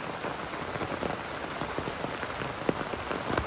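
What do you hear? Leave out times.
Heavy rain falling, with separate drops heard hitting surfaces.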